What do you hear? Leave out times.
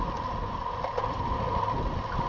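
Wind buffeting a racing bicycle's mounted camera microphone at around 30–37 mph, a fluttering low rumble mixed with tyre and road noise, over a steady high hum.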